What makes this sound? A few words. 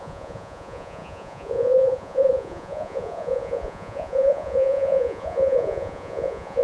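bird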